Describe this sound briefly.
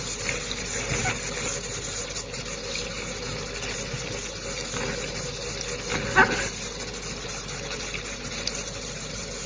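Tap water running over a basin of fresh anchovies as hands stir and rub the fish to wash off their scales. A steady water noise with a few light knocks.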